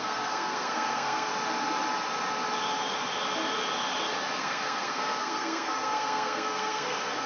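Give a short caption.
Electric trains in an underground station.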